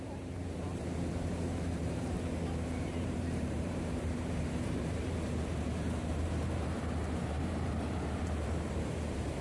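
Steady rush of ocean surf breaking on the beach, with a low wind rumble on the microphone.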